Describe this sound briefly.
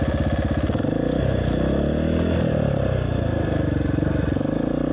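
Motorcycle engine running steadily.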